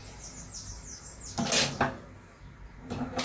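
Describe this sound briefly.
Two sharp metallic clacks from a JMA hand-operated reloading press as its ram and handle are cycled on a 9mm round.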